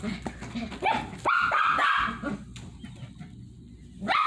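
A Shih Tzu barking in play: a run of short, high, sharp barks, then a pause and one more bark near the end.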